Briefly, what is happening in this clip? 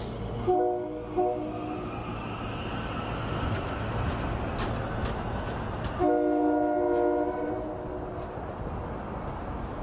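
Rotem Silverliner V electric train pulling away with a steady rumble, its Nathan K3LA chime horn sounding a chord of several tones.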